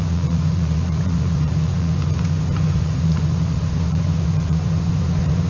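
A steady low hum with no speech.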